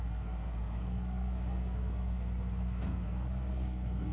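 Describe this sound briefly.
Case 40XT skid steer loader's 60 hp Cummins diesel engine running steadily as the machine drives and works its bucket.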